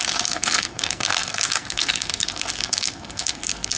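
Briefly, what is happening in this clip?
Shiny plastic wrapper of a Panini Adrenalyn XL trading card pack being torn open and crinkled by hand: a run of irregular crackles.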